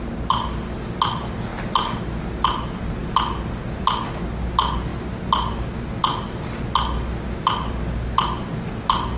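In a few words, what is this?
clicking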